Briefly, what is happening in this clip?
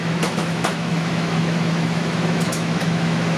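A steady low hum of kitchen machinery, with a few scattered sharp knocks and taps of a knife against a plastic cutting board as raw beaver meat is cut apart.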